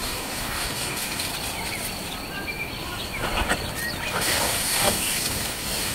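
Hand-pump pressure sprayer hissing faintly in spurts as it mists potato plants, loudest over the last two seconds. A few short bird chirps sound behind it.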